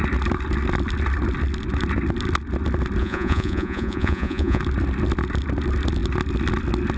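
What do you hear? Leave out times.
Riding noise from a mountain bike going down dirt single track, picked up by a GoPro.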